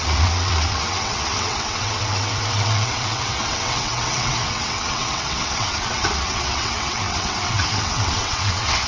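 Mushrooms and onions sizzling in a frying pan over a gas burner, a steady hiss, with a low hum through the first half. Near the end a utensil stirring through the pan adds soft irregular knocks.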